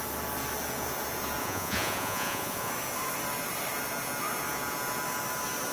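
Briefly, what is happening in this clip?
Small 12 V brushed DC gear motor running steadily with a hum as its crank linkage slowly rocks a steel arm. A few sharp clicks stand out.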